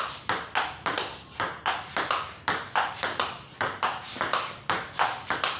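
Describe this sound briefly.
Table tennis ball being hit in a forehand topspin drill.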